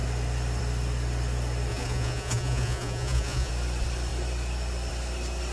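Steady low hum of an aquarium air pump with the constant hiss of a bubbling air stone in a turtle tank. There is a faint click about two and a half seconds in and a soft bump a little later.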